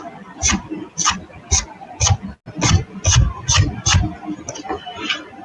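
Clicking at a computer: about nine sharp clicks at roughly two a second, with a couple of fainter ones near the end.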